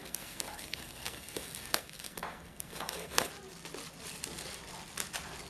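Black plastic parcel wrapping crinkling and crackling as hands unwrap it, with a few sharper crackles now and then.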